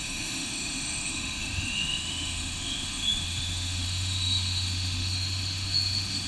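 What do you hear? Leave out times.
Bell 206 JetRanger helicopter's Allison 250 turboshaft engine spooling up during start-up: a high turbine whine rising steadily in pitch.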